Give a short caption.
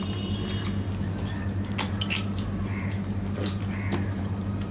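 Eating sounds of rice and fish curry being mixed and eaten by hand from steel plates: soft wet squishing and chewing, with a few sharp clicks of fingers or utensils against steel. A steady low hum runs underneath.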